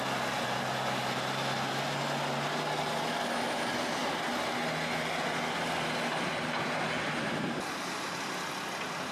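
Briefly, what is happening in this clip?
Heavy diesel engines of Volvo A30E articulated dump trucks and a tracked excavator running while sand is loaded.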